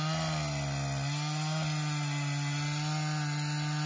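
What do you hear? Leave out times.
Chainsaw cutting into a large tree trunk.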